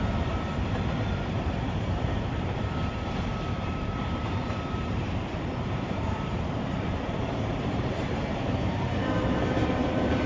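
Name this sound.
freight train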